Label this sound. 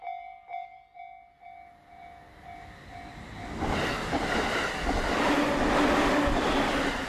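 level crossing, train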